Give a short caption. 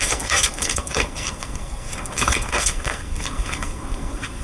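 A deck of tarot cards being shuffled by hand.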